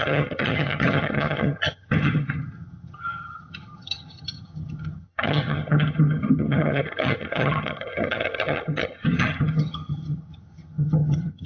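Plastic clicking and rustling as PG7 cable glands are handled and pushed into the holes of a plastic enclosure. It comes in two busy stretches with a quieter spell in between.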